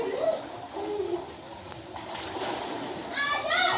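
Water splashing and sloshing as children bathe in a concrete water channel, with children's voices calling out. Near the end a loud, drawn-out high call begins.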